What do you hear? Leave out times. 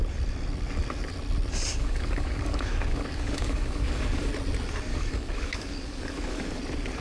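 Intense Recluse mountain bike rolling down a dirt singletrack: a steady rumble of wind on the camera's microphone and tyres on the dirt, with scattered sharp clicks and rattles from the bike going over roots and rocks.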